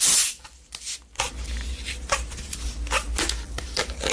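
Paper and plastic packaging handled close to the microphone. A loud brief swish comes about a quarter second in, then scattered crinkles and sharp clicks.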